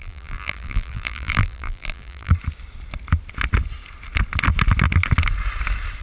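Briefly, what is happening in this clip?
Skis sliding and scraping over packed snow, with wind rumbling on a helmet-mounted camera's microphone and irregular knocks and bumps.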